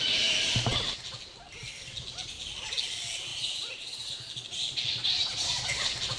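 A roosting colony of flying foxes (fruit bats) calling in the trees: a dense chorus of many overlapping high-pitched squeaks and chirps, really noisy.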